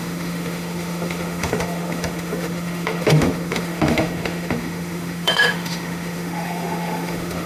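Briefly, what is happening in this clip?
A cooking utensil knocking and scraping against a pan now and then, about half a dozen sharp clinks spread through, as vegetables and chicken liver are stirred in it. A steady low hum runs underneath.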